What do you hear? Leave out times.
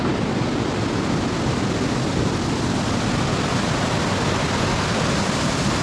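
Waterfall cascading down sloping rock slabs into a pool: a loud, steady rush of falling water.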